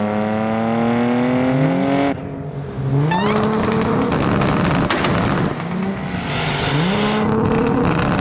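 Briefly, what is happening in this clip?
Car engine revving sounds, the pitch sweeping up and down again and again.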